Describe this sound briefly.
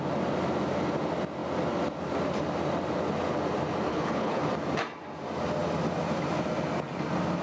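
Liebherr 944 C crawler excavator working on demolition rubble: its diesel engine runs steadily under load, with metallic clanking and rattling and a few sharp knocks.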